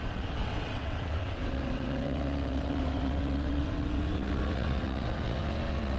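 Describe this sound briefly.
Triumph Tiger 900 Rally Pro's three-cylinder engine under way, its note rising and falling with the throttle and climbing in pitch several times as the bike accelerates, over a steady low rumble.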